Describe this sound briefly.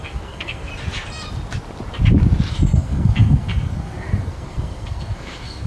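A flock of blackbirds calling from a tree: many short chirps and squawks, overlapping and scattered throughout.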